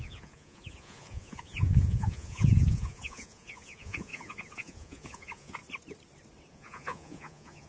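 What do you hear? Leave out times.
A flock of young white broiler chickens calling steadily in many short, high cheeps and clucks.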